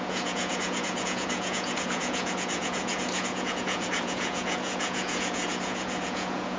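Felt-tip marker scribbling quickly back and forth on paper to fill in a small dark spot: faint, about eight strokes a second, starting about half a second in and stopping near the end.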